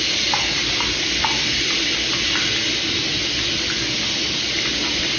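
Eggs being beaten with a fork in a glass bowl: a few faint clicks of the fork against the glass over a steady hiss.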